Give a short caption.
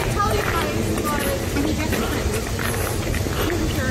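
Footsteps on a dirt forest trail.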